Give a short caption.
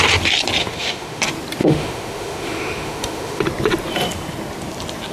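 Steak being cut with a knife and fork on a paper plate: soft scraping of the cutlery and the plate.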